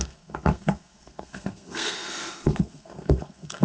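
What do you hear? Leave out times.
Light taps and clicks of a hand tool on a brass shotgun shell as the overshot card is seated snugly on the shot.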